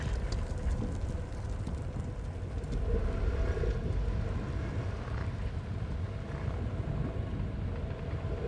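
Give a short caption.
Ambient soundscore.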